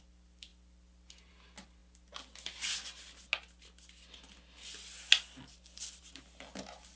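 A sheet of paper being folded and creased by hand: soft rustling and fingers sliding along the folds, with a few sharp crinkles as the creases are pressed down.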